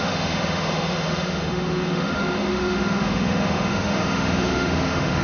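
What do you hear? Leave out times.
FMC LMD2000 deicer truck's machinery running steadily.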